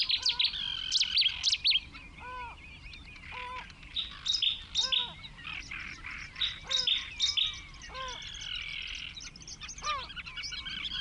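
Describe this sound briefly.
Spring birdsong chorus: several small wild birds singing over one another.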